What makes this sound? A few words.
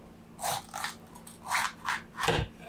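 tap water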